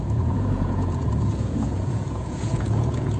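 Car running, heard from inside the cabin: a steady low rumble that grows a little louder about half a second in.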